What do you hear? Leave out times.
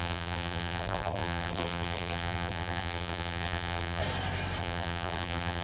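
Garri frying machine running steadily: its electric gear motor hums, turning bevel and spur gears that drive a paddle stirring cassava grits around a steel pan. A few sharp clicks break in.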